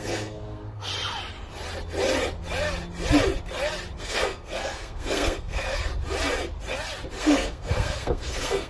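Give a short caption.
Frame saw ripping a board along the grain.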